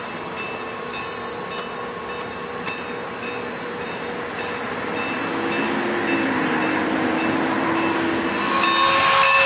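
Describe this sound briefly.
Steam locomotive No. 475, a Norfolk & Western 4-8-0, standing with steam blowing off.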